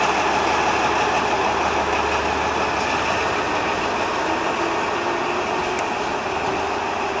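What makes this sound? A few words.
diesel locomotive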